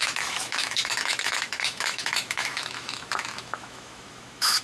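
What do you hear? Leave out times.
Aerosol can of flat black spray paint.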